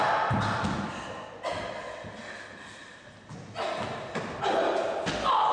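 A staged unarmed fight: a series of about five sudden thuds and slaps from strikes, a kick and footwork on a studio floor, mixed with vocal cries and exertion sounds, each trailing off in the echo of a large bare room.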